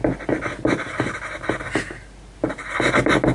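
Pen writing on paper: faint, short scratching strokes, with a brief pause a little past the middle before the writing picks up again.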